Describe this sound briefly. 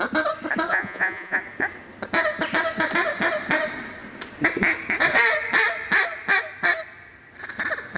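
A hand-blown duck call sounds quick runs of mallard-style quacks and fast chatter. There are several bursts with short pauses between them.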